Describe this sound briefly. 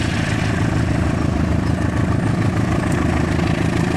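CC 201 diesel-electric locomotive's engine running hard under power as it pulls away with its train, growing steadily louder as it approaches and passes.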